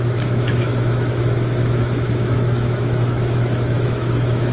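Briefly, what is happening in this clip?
Steady low hum with an even background hiss and no distinct event.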